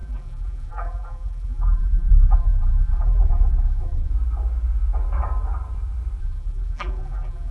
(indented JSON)
{
  "title": "Ąžuolija, Lithuania, metalic stairs in abandoned watertower",
  "date": "2018-09-01 15:20:00",
  "description": "abandoned watertower not so far from railway station. contact microphones on the metalic stairways inside the tower",
  "latitude": "55.45",
  "longitude": "25.57",
  "altitude": "136",
  "timezone": "GMT+1"
}